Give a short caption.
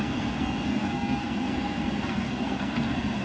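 JCB 3DX backhoe loader's diesel engine running steadily while its backhoe arm digs soil.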